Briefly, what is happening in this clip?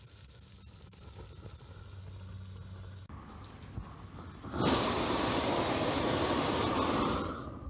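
Harbor Freight propane flame-thrower torch blasting with its turbo trigger held: a loud rushing hiss of burning propane, which sounds like a jet engine afterburner. It comes in four blasts with short breaks between.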